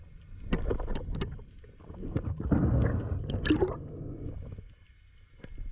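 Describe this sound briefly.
Underwater noise picked up through an action camera housing: low, uneven swishing and gurgling of water as the diver swims and handles the speared fish, with scattered sharp knocks.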